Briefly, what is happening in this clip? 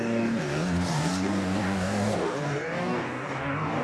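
Several 250 cc motocross bikes racing, their engines revving hard and easing off over and over, with the pitches of different bikes overlapping and rising and falling constantly.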